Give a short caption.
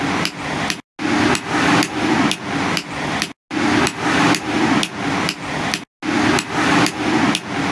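An angle grinder fitted with a sanding pad runs with a steady whine while sanding a wooden handle.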